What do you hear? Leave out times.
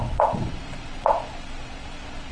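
Online chess move sounds from the Lichess board: short, sharp wooden clicks, one for each move by either player.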